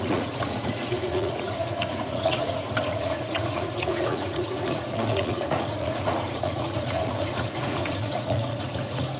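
Steady rush of running water, with scattered small clicks as a hand picks at rice and mussel shells.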